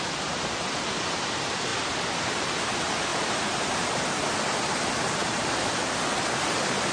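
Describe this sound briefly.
Floodwater rushing down a street in a fast torrent.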